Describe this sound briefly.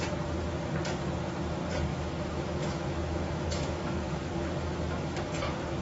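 AEG heat pump tumble dryer running in its drying phase: a steady low hum from the heat pump and drum.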